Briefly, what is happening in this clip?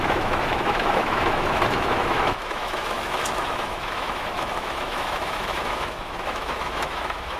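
Heavy storm rain and wind, a loud steady rush.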